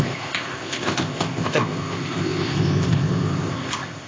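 Light clicks and rattles of a CRT TV's circuit board and its wires being handled, with a low steady hum that swells in the second half and fades out near the end.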